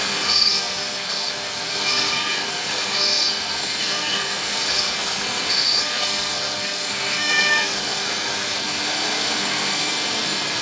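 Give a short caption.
Four-spindle CNC mortising machine cutting mortises in wooden slats.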